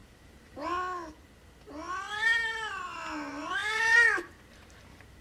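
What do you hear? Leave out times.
A mother cat in labour calls out: one short meow.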